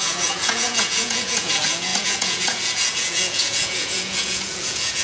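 Rubbing and scraping of metal hand tools being handled over engine parts, with a few light clicks.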